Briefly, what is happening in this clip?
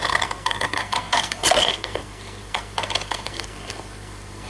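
Large scissors cutting through cardstock in runs of crisp snips, in several bursts with pauses between.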